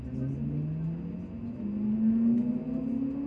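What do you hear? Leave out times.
Class 334 electric multiple unit's traction motors whining as the train accelerates away from a standstill, several tones climbing together steadily in pitch.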